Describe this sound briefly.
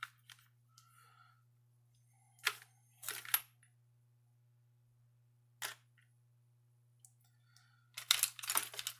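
Small handling sounds as hands pick up Dremel felt polishing pads and fit one onto a mandrel: scattered light clicks and brief rustles.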